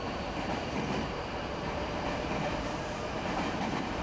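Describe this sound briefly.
Running noise inside a Meitetsu Komaki Line electric commuter train car.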